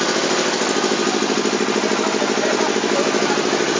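Combined slotter and die-cutter machine for corrugated board running: a steady mechanical hum with a fast, even pulsing.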